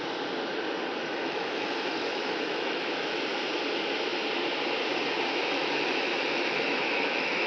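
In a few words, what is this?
jet engine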